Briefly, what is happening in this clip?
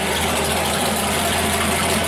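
Loud drag-race car engines idling as the cars roll slowly past, one car after another.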